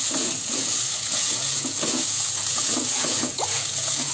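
Spatula stirring and tossing fried rice vermicelli in a coated wok: repeated soft scrapes and taps against the pan, several a second, over the sizzle of the frying noodles.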